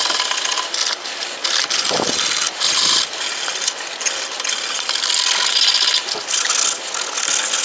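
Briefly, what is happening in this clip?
Wet waterproof sandpaper scrubbed back and forth by hand over a rusty chrome-plated steel motorcycle carrier, a rasping rub that rises and falls with each stroke as it slowly works the rust off.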